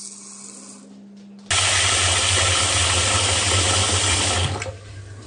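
Tap water running in a stream into a steel pot of rice. It starts suddenly about one and a half seconds in and stops about three seconds later.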